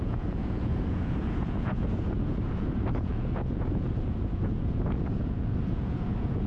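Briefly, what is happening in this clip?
Wind buffeting the microphone of a scooter on the move, a steady loud rumble, with the ride's road and engine noise underneath and a few short clicks scattered through.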